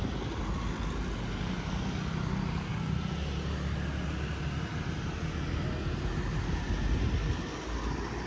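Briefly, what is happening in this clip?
Motor traffic going by.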